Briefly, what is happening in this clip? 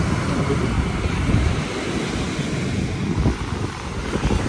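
Wind buffeting the phone's microphone: a loud, uneven low rumble.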